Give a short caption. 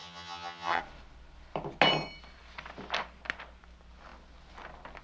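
Hand-held rubbing tool burnishing the back of a paper sheet on an inked stone block to pull a stonecut print.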